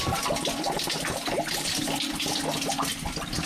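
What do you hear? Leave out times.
Water splashing and dripping out of an opened Pelican (Dosatron) chemical feed injector pump, with scattered small clicks and splashes.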